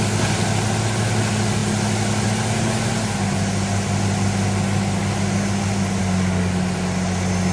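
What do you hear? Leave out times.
Crawler bulldozer's diesel engine running under load while it drags a bundle of logs by winch cable.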